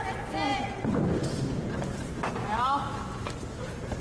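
A few sharp stamps and slaps from a wushu broadsword routine, the sharpest about two and a half seconds in, with short shouted calls around them.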